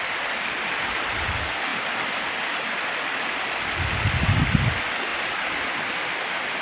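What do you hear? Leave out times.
Shallow stream flowing steadily over a bed of fallen leaves.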